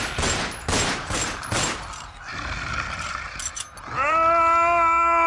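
A quick run of about six loud crashing bangs, then a long scream held on one note that sags in pitch as it ends.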